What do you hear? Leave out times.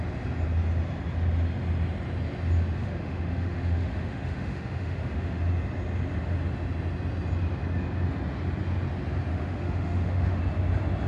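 Freight cars of a long BNSF manifest train rolling past.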